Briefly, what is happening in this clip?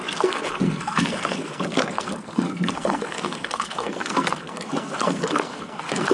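Small waves lapping and splashing irregularly at the water's edge.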